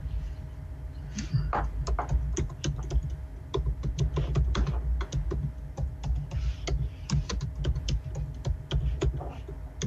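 Typing on a computer keyboard: a run of quick, irregular key clicks starting about a second in and running until near the end, over a low steady hum.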